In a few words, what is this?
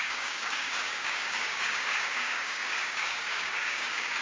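applause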